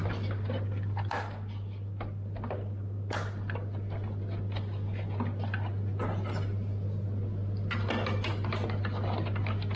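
Scattered clicks and taps of plastic and metal parts handled inside a desktop PC case as a HyperX RAM stick is fitted into its motherboard slot, with a cluster of sharp clicks about eight seconds in. A steady low hum runs underneath.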